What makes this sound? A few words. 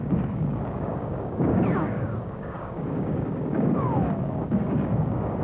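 gunfire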